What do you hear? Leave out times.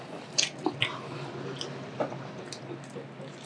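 Close-miked chewing and biting while eating ahi poke: irregular wet mouth clicks and smacks, a few sharper than the rest.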